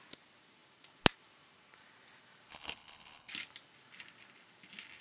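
Small sharp clicks as plastic wheels are pressed onto the metal axles of a Hot Wheels die-cast car base, the second click about a second in the loudest. A brief scrape follows as the base is set down and rolled on a cutting mat.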